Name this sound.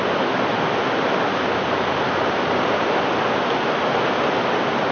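river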